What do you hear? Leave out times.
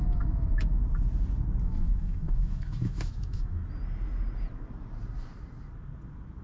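Cabin sound of a Kia Sorento hybrid's 1.6 turbocharged four-cylinder petrol engine pulling the car up to speed, with tyre and road noise on a wet road.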